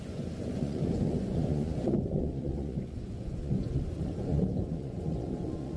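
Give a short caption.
Rain falling.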